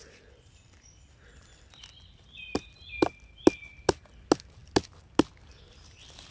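A series of seven sharp clicks, evenly spaced about half a second apart, starting a little under three seconds in, with faint thin high tones over the first few.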